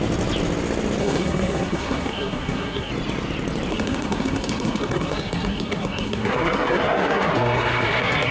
On the Penthouse platform, Neighbor's voice, Birdsong sound, Chicken sounds, The sound of firecrackers, Pumping motor sound, Motorcycle sound, Zoom H6 M/S
Shuilin Township, 雲151鄉道, 1 February 2014, ~08:00